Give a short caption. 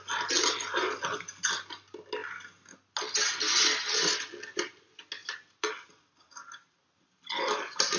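A small object worked against a cardboard gift box, making irregular scratchy, rattling strokes in short runs with brief pauses.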